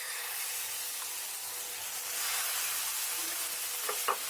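Semolina pancake batter sizzling loudly as it is ladled onto a hot oiled frying pan. The sizzle starts a moment in and cuts off suddenly near the end. Two short knocks come about three and a half seconds in.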